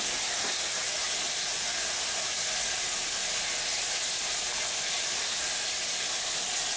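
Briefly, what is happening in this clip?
Steady hiss of aquarium water being stirred and bubbled by the tank's filter or aeration, with a faint hum and a few soft ticks.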